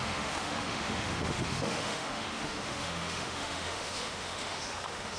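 A motor vehicle's engine running with a steady low hum, heard over a continuous rush of wind and road noise.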